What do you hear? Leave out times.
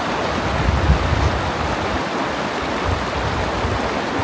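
Steady rush of running water, even and unchanging.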